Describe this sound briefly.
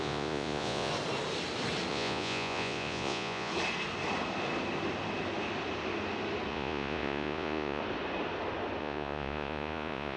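Four Pratt & Whitney PW4056 turbofans of a Boeing 747-400 on final approach to landing.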